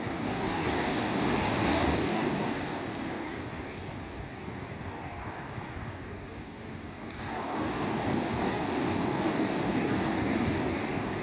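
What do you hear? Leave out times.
Sea waves breaking on a pebble beach and washing back.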